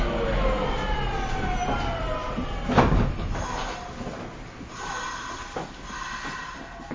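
Nagoya subway 5050 series train's Hitachi GTO-VVVF inverter whining in several tones that glide steadily down as the train brakes and slows, with a thump about three seconds in. The running noise fades as the speed drops, leaving weaker steady tones.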